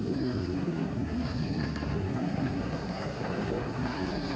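A motor vehicle's engine running steadily, a low hum.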